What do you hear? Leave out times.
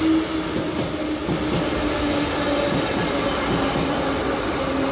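Moscow Metro train pulling into a station and braking. The whine of its traction motors falls steadily in pitch as it slows, over the clatter of wheels on the rails.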